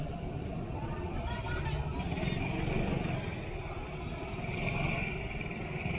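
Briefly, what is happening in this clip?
City street traffic ambience of passing cars and motor scooters.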